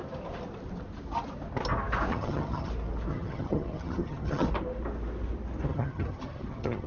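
Steel lifeboat davit gear being handled as the gripes are secured: scattered metal clanks and knocks, over a steady low rumble that begins about two seconds in.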